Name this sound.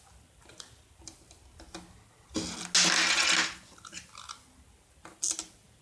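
coin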